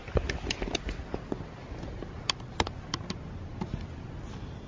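Handling noise from a handheld camera being moved about: scattered sharp clicks and knocks, with a dull thump about half a second in, over a low rumble.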